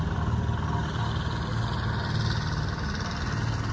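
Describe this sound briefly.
A steady low rumble that runs on without a break, with faint higher tones above it.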